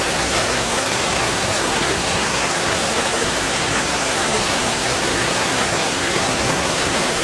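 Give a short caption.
Waterfall pouring over rocks, a dense, steady rushing hiss.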